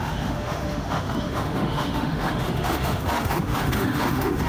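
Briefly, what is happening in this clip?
A dressage horse trotting past close by on sand footing.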